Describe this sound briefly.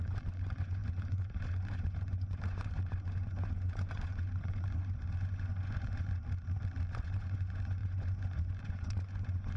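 Mountain bike rolling fast down a gravel track: a steady, loud wind rumble on the bike-mounted camera's microphone, with tyres crunching over gravel and frequent small rattles and clicks from the bike over the rough surface.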